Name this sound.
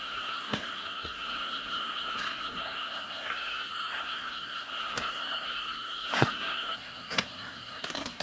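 frog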